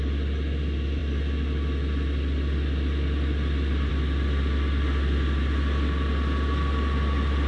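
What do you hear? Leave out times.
Case IH 9380 QuadTrac's six-cylinder 14-litre Cummins diesel running with a loud, steady low drone.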